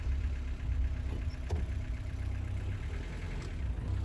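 Safari Gypsy jeep's engine running at low revs, a steady low rumble, with a single sharp knock about one and a half seconds in.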